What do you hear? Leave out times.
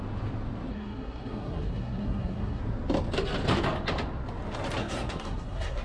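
A steady low rumble.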